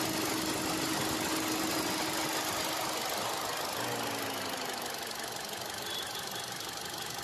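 Hyundai i10 Kappa engine idling steadily with its electric radiator cooling fan running, an even rush of air noise over the engine hum that eases off gradually. The idle is smooth, with no misfire or hunting, now that the cylinder head has been replaced.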